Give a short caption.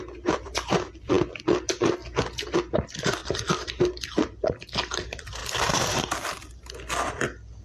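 A metal spoon scrapes and scoops through a tray of powdery, crushed refrozen ice.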